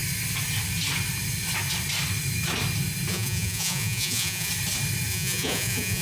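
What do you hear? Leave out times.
Scattered light knocks and clicks of things being handled and moved about, over a steady low hum.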